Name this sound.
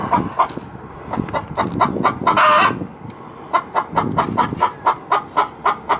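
rooster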